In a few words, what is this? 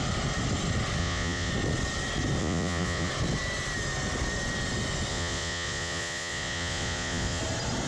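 tractor engine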